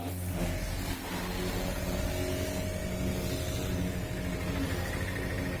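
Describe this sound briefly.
Pressure washer running: a steady motor drone under the hiss of the high-pressure water jet striking the car's bodywork.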